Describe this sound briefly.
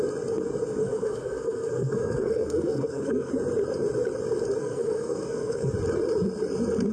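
Muffled underwater rumble picked up by a camera submerged in a waterproof case.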